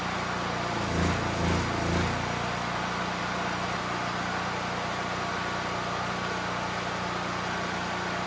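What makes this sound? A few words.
generator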